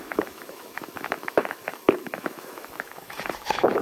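A rapid, irregular string of sharp clicks and snaps. About three seconds in, they grow denser and louder.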